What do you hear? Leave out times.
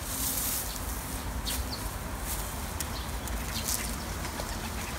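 Outdoor ambience.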